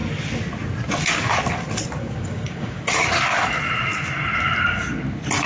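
A spoon tossing and stirring a thick, oily lapsi (hog plum) pickle in a metal basin: wet squelching scrapes in three separate strokes, about half a second in, around two and a half seconds in and near the end.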